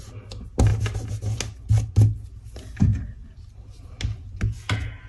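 Fingers pressing and smoothing a glued paper cutout onto a sheet of paper: soft, irregular taps and rubs of paper against paper and the table.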